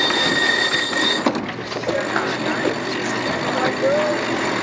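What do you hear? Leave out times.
On-board sound of a GC32 foiling catamaran sailing: a steady rush of wind and water, with the crew calling out to one another now and then.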